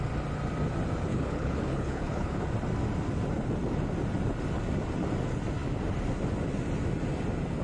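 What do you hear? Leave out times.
Motorcycle riding along a wet road: a steady low engine hum under a constant rush of wind noise on the microphone.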